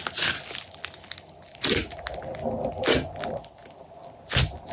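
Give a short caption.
Hands squeezing and pressing a thick slime mixed with clay and makeup.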